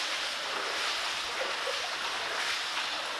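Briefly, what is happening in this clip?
Steady rush of creek water running through a corrugated metal culvert pipe.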